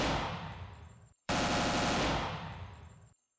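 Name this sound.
gunfire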